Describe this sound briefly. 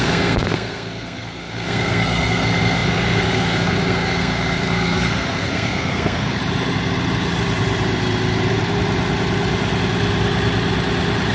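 Ford F-750 bucket truck's engine idling steadily, driving the hydraulic pump as the aerial boom is raised.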